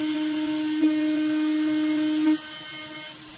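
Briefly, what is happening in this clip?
Spindle of a home-built PrintNC Pro CNC router milling 6061 aluminium plate on finish passes along the pocket walls.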